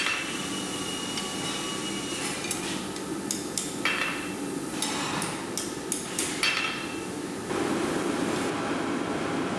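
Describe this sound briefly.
Blacksmith's hand hammer striking a red-hot iron bar on an anvil.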